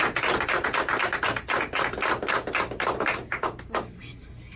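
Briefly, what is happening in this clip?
A small group of people applauding.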